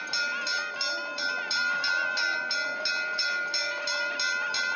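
Metal bell rung over and over, about three strikes a second, its ringing tone holding steady between strikes, with crowd voices under it.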